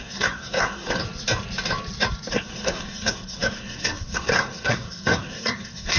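Irregular metallic clicking and clinking, a few clicks a second, as a 17 mm wrench backs out a front brake caliper bolt.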